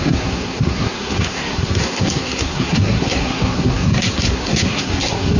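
GuoGuan YueXiao 3x3 plastic speedcube being turned rapidly by hand during a timed solve: a quick, irregular run of clicks as its layers snap round. The clicks start about a second in and are densest about three and a half seconds in.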